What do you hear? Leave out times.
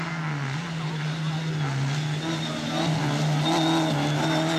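Rally cars at speed on a dirt stage. Their engines rev up and drop back through gear changes, and each car rises and fades as it passes, with gravel spraying from the tyres.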